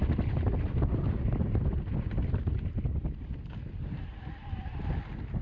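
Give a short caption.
Wind buffeting the microphone as a loud low rumble.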